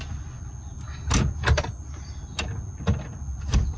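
A floor hatch over a boat engine being worked loose by hand: a few sharp knocks and bumps, the loudest about one and a half seconds in. The panel is stiff and hard to lift.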